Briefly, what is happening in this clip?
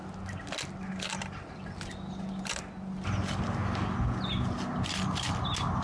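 Great spotted woodpecker out of view: a dozen or so sharp, irregularly spaced clicks and taps, over a steady low hum.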